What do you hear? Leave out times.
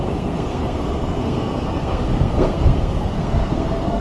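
Keio 1000 series electric train pulling out of the station: a low rumble of wheels on rails.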